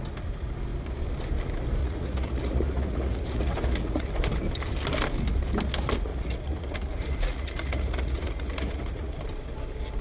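Land Rover Defender 110 driving along a rutted forest dirt track, heard from inside the cabin as a steady low engine and road rumble. From about three to seven seconds in comes a run of sharp cracks and scrapes as branches and twigs strike and snap against the body.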